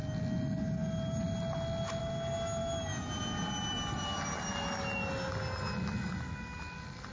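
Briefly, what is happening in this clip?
Habu 32x RC jet's electric ducted fan whining as it flies overhead, its pitch shifting slowly up and down as it passes.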